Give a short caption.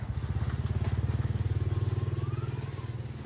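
A small engine running with a fast, even low pulse.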